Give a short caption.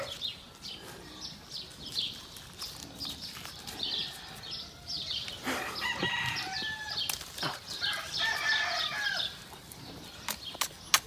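Chickens clucking and calling.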